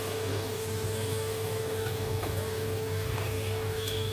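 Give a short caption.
Poha (flattened rice) deep-frying in hot oil in a kadai, a steady sizzling hiss, with light clicks of the steel strainer ladle against the pan. A steady low hum runs underneath.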